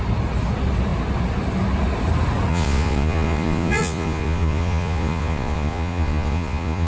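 Articulated city bus's engine running with a steady low rumble as it pulls through a turn, with a short horn toot about four seconds in.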